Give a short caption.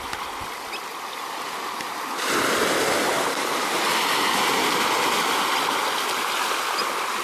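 Small waves washing onto a sandy shore.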